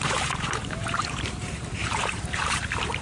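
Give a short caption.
A hand sloshing and splashing through shallow muddy water, feeling along the bottom for fish, in many short, irregular splashes.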